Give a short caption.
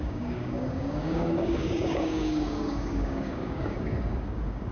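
A motor vehicle drives past on the street.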